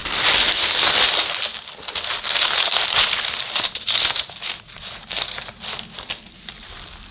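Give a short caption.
Baking parchment paper crinkling and rustling as it is handled and peeled off the back of a baked sponge cake sheet.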